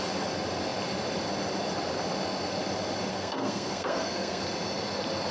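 Sugar syrup with dried plums boiling hard in a steel karahi, a steady bubbling hiss. A little under three and a half seconds in come two sharp knocks, about half a second apart.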